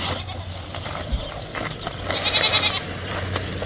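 A goat bleats once, a short wavering call a little over two seconds in. There are faint knocks and rustles of things being handled around it.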